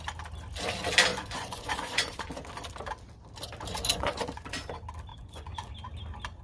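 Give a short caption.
Hand-pulled chain hoist lifting a log.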